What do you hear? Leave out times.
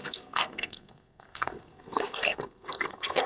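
A person eating instant noodles close to the microphone: three loud slurps.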